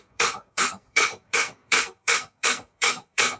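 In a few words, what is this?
hammer tapping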